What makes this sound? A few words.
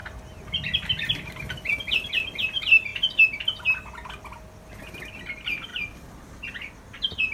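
bird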